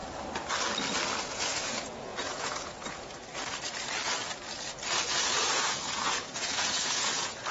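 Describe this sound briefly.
Plastic cling film crinkling and rustling in irregular bursts as it is stretched over a glass bowl and pressed by hand onto the surface of vanilla pudding cream.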